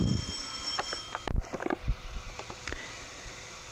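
Handling noise on an interview recording: a low rumble at the start, then a few scattered soft knocks and clicks over the next couple of seconds, with a faint steady high whine in the first second and a half.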